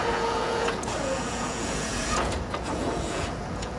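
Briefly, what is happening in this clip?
Truck-mounted borewell drilling rig running steadily, its engine and drilling gear making a continuous mechanical noise.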